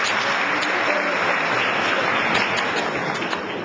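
An audience applauding: a dense, steady patter of many hands clapping that eases off slightly near the end.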